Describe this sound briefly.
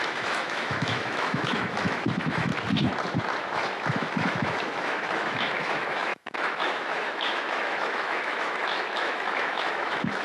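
Sustained applause from a large audience, many people clapping steadily.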